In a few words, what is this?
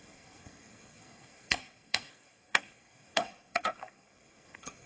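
tool striking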